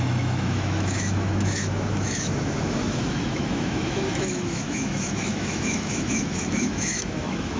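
Metal rasping on a knife blade as it is sharpened by hand, with a few separate scraping strokes, then a quick run of about a dozen strokes at about four a second. Steady traffic noise runs underneath.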